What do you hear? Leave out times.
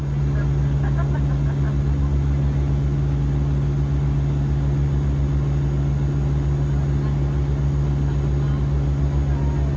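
Cabin drone of a Dash 8-300 turboprop in cruise: a loud, steady low hum from the Pratt & Whitney Canada PW123 engines and propellers, with a rushing noise over it.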